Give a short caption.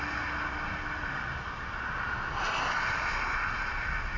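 Highway traffic passing close by.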